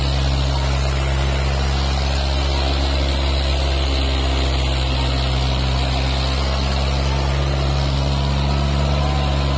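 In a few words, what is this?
tractor engine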